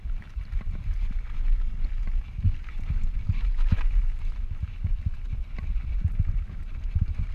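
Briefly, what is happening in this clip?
2017 Yeti SB5 full-suspension mountain bike riding down rocky dirt singletrack: a constant rumble of tyres on dirt and stones, with irregular knocks and rattles of the bike jolting over bumps.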